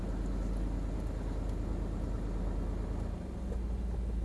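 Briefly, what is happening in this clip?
Pickup truck driving slowly over a rough sandy dirt road: a steady low engine and road rumble.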